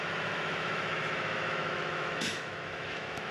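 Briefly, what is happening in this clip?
Loud steady hiss of a body-shop air or power tool at work.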